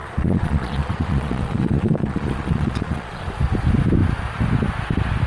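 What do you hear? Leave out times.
Wind buffeting the microphone in irregular low rumbling gusts.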